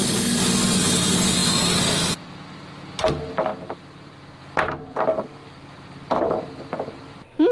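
Wood-Mizer LT15 bandsaw sawmill running steadily as its blade cuts through a log, cut off abruptly about two and a half seconds in. Then sawn wooden boards are knocked down onto a stack, three sharp knocks about a second and a half apart.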